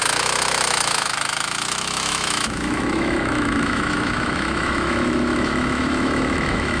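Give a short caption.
Predator 212 single-cylinder go-kart engine, governor removed, running at high revs under load on charcoal lighter fluid. It is a steady engine note that shifts in pitch and loudness a few times.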